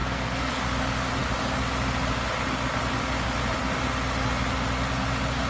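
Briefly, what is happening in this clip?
Photovoltaic pile drilling machine's engine running steadily.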